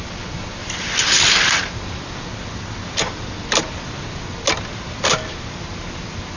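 A short rustling noise about half a second in, then four sharp clicks at uneven spacing, over a low steady hum.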